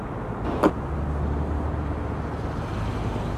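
A steady low background rumble, like traffic, with one sharp click about half a second in: a brass trumpet mouthpiece being seated in the horn.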